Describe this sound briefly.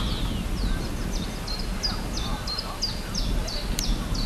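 A bird calling.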